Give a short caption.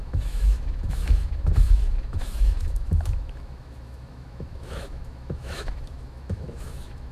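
Rubbing on a strop charged with green polishing compound.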